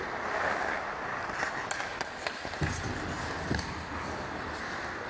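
Ice hockey skates scraping and carving on the ice, with sticks clacking and the puck being hit several times, and two heavier knocks about two and a half and three and a half seconds in.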